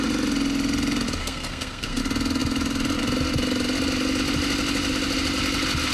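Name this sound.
dirt bike engine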